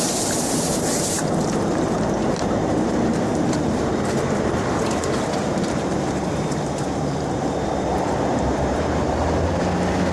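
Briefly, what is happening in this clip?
Steady low rumble of machinery or traffic.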